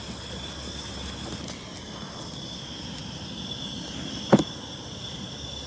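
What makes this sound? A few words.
ambience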